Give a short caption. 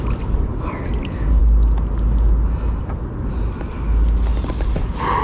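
A plastic sit-on-top kayak being paddled: the paddle dipping and water sloshing against the hull, under a low rumble of wind on the chest-mounted camera microphone.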